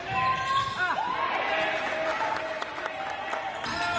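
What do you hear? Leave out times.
Live basketball court sound in a large echoing gym: the ball bouncing on the hardwood floor, sneakers squeaking as players cut and stop, and players' voices calling out.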